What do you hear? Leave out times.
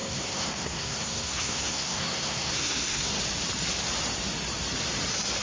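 A steady high-pitched hiss.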